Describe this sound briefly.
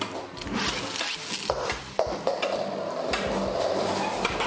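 Metal-rimmed Infinity Nado spinning tops whirring in a plastic stadium, repeatedly clinking and knocking against each other and scraping around the bowl.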